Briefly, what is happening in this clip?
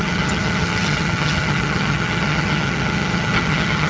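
Compact tractor engine idling steadily.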